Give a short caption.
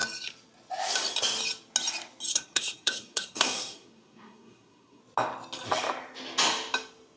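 A ceramic plate and metal utensils clatter, with sharp clinks and short scrapes, as leftover noodles are scraped off the plate into a foam takeout box and the box is shut.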